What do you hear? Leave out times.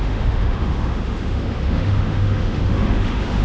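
Engine of a heavy vehicle running close by.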